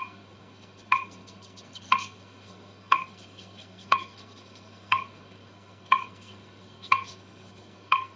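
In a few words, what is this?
metronome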